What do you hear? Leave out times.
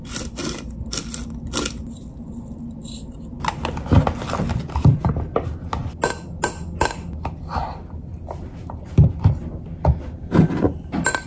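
Small kitchen handling sounds.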